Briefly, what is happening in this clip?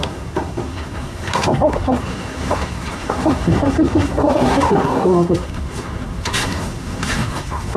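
Hens and a rooster clucking.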